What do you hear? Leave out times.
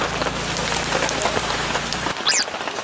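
Heavy rain falling steadily, with many sharp drop hits.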